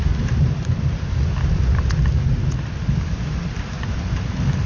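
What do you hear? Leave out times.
Steady rain during a thunderstorm, with a deep rumble of thunder that swells and eases several times, and scattered sharp taps of raindrops landing close by.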